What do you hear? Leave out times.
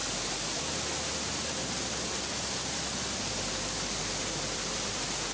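Elephant Falls waterfall rushing close by: a loud, steady hiss of falling white water.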